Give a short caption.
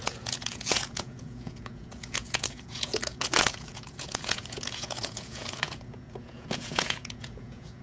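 Foil trading-card pack wrapper crinkling and tearing as it is opened and handled, in irregular clusters of crackle with quieter gaps between.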